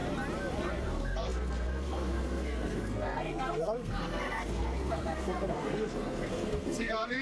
Sofia, Bitaka Flea Market - Bitaka III
Sofia, Bulgaria, October 2012